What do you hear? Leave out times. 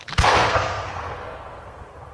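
Aerial firework shells bursting.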